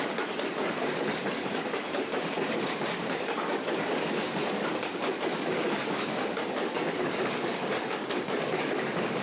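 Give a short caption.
Freight cars rolling steadily past on the rails: a continuous rumble and clatter of wheels.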